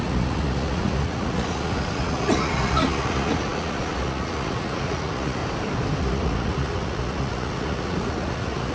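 Steady road traffic noise from the city: a continuous low rumble of passing vehicles. There are a few brief sharp sounds about two to three seconds in.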